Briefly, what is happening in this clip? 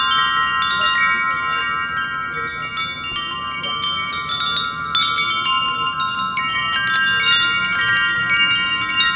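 Wind chimes ringing.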